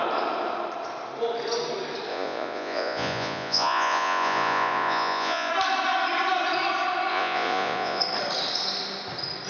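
Futsal ball being kicked and bouncing on a hard indoor court, with players' shouts echoing around a large sports hall.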